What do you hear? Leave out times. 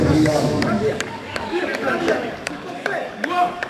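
Live mini-football game sound: men's voices calling out over the play, with a scatter of sharp ball kicks and knocks.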